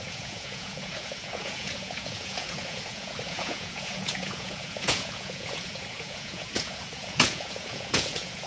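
Water trickling and rushing in a small forest stream, a steady hiss, with a few sharp clicks in the second half.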